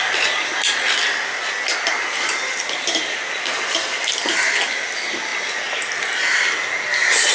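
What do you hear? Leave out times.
Eating with the fingers from a steel plate: light clicks and scrapes of fingers mixing rice on the metal, along with chewing.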